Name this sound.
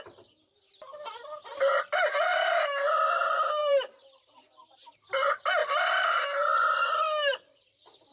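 rooster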